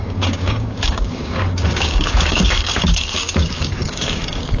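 Irregular metallic clicks, rattles and scrapes of pliers and lure hooks against a boat deck as the hooks are worked out of a small trevally, with a few dull thumps about halfway through, over a steady low rumble.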